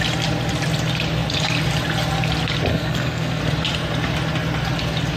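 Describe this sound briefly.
Tap water running steadily from a faucet-mounted filter onto rice in a mesh strainer and splashing into a stainless steel sink, as the rice is rinsed by hand until the water runs clear.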